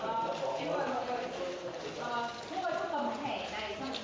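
Several people talking in a corridor, over footsteps tapping on a hard stone floor.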